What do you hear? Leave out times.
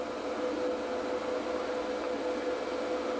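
TIG welding in progress: a steady arc hiss over the welding machine's hum.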